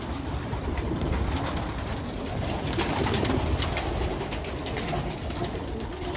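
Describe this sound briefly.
Many racing pigeons cooing together in a loft.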